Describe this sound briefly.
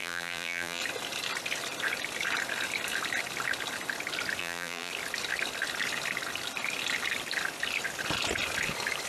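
Small stream of water trickling and splashing over rocks: a steady, gentle trickle.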